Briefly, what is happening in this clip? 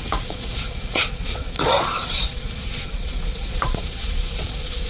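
Spoon scraping and stirring freshly cooked keema (minced meat) in a hot pan over a steady sizzle.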